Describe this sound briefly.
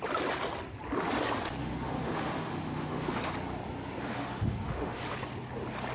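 Floodwater sloshing and splashing in irregular surges.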